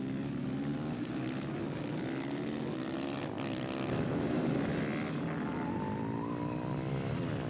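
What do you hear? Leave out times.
Several supermoto racing motorcycles running hard on track, engines repeatedly revving up through the gears and dropping back as the bikes brake for corners, with more than one bike heard at once as they pass.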